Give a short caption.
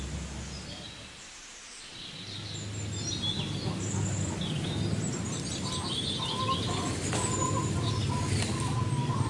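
Small birds chirping and twittering in short, repeated calls over a steady low hum.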